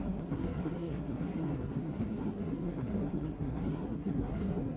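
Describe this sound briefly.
Passenger train running through at speed: the locomotive.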